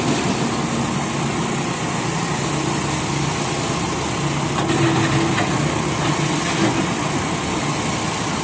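Steady diesel engine running of a Doosan DX140W wheeled excavator as it digs and loads broken road material.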